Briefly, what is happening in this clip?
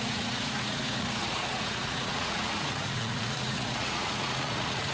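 Truck-mounted wood chipper running under load as a crane grapple feeds it logs and branches. Its engine note wavers up and down as the wood goes in, over a steady dense hiss.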